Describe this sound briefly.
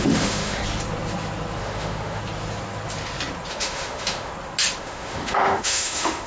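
Handling noises on the floor of an empty metal van cargo area as painter's tape is laid and measured.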